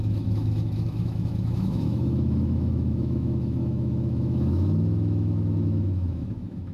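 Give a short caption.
1969 Corvette's carbureted small-block V8 with side-mount exhausts running while it warms up after a cold start.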